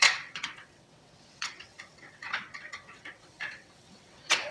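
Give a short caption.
Marbles rolling down a clear plastic marble run, clicking and rattling against the track pieces in irregular runs of clicks.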